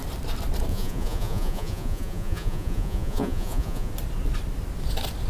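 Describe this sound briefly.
A mat being fitted by hand over a small painting.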